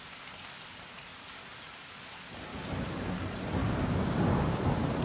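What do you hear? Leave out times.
Steady rain falling.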